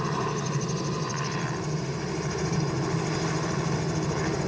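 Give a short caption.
Robinson R44 helicopter running on the ground with its rotor turning, its six-cylinder Lycoming piston engine holding a steady, low run before takeoff.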